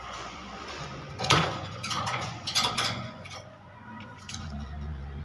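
A series of sharp ticks and knocks, the loudest about one and a half seconds in, as a common hill myna moves about in its wire cage. A low steady hum comes in after about four and a half seconds.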